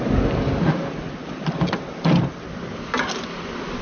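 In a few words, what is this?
wind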